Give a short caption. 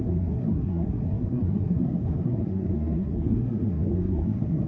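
Steady, loud low rumble of a Boeing 737-800's CFM56-7B turbofan engines and rushing air, heard inside the passenger cabin.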